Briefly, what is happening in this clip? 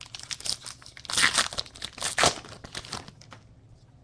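The shiny foil wrapper of a baseball card pack being torn open and crinkled in the hands.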